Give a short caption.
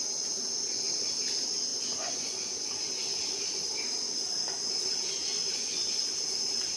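Insect chorus: a steady high-pitched buzz of insects.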